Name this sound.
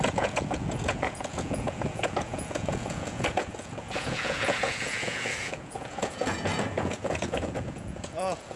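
people talking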